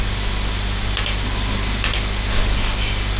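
Computer mouse clicking, three sharp clicks about a second apart over a faint low hum.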